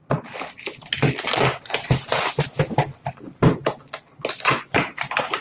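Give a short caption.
Hockey card packaging being torn open by hand, with cards handled and shuffled: irregular bursts of crinkling, ripping and rustling, with a couple of short pauses.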